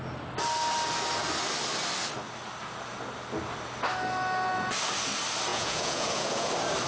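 Compressed air hissing out of a city bus's pneumatic system in two long bursts, with a sharp click and a brief ringing tone between them.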